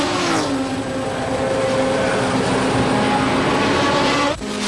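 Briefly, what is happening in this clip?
Racing sports cars' engines at high revs passing one after another, each engine's pitch falling as it goes by.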